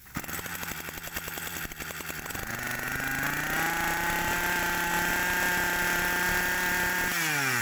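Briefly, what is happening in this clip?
Small 26cc two-stroke brush cutter engine pull-started and idling.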